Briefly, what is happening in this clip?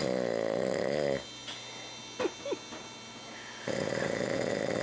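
A man snoring in his sleep.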